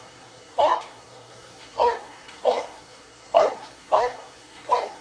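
A dog barking over and over in single, sharp barks, about seven of them spaced a half second to a second apart, with a faint steady hum underneath.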